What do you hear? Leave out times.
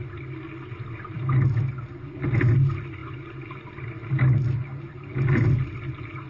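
Quad sculling boat under way.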